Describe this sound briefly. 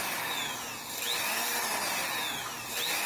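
Small brushed sewing-machine motor running in repeated surges as its foot pedal is pressed and eased off.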